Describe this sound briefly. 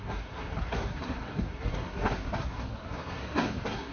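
Passenger train running along the track, heard from aboard: a steady rumble with wheels clattering and clicking over the rails.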